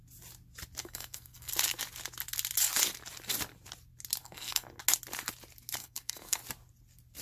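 Crinkling and tearing of a Topps Heritage baseball-card pack's wrapper as it is handled and ripped open, a dense run of crackles and rips that is loudest around two to three seconds in and again near the middle.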